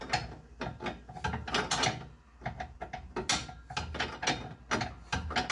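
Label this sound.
wrench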